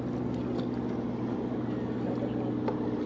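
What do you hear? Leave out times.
A steady low mechanical hum made of several held tones, over a wash of noise.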